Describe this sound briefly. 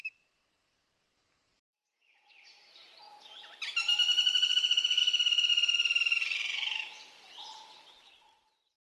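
Two rattling bird calls, each a fast even trill.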